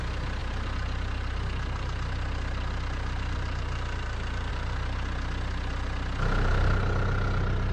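Compact tractor engine running steadily while its front wheel bears down on a loading ramp laid across a tractor tire to break the bead off the rim. About six seconds in it gets louder, with a steady whine added.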